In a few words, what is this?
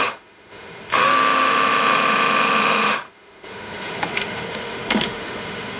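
desoldering gun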